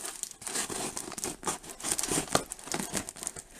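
Brown packing tape and cardboard flaps of a heavily taped shipping box being torn and pulled open by hand, with irregular crinkling and ripping.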